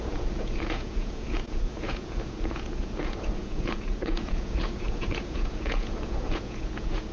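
A person chewing a mouthful of pizza crust close to the microphone, crunching about twice a second, with one louder crunch a little past the middle.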